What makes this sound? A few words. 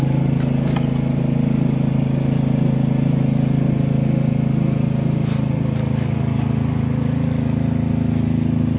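engine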